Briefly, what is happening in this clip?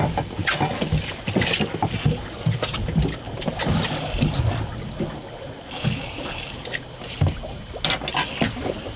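Waves slapping and splashing against the hull of a drifting fishing boat, with wind on the microphone and irregular knocks and clatter on deck throughout.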